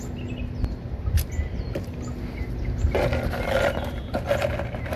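Expanded clay pebbles for hydroponics rattling as they are poured from a plastic pot for about a second and a half, starting about three seconds in. Birds chirp now and then.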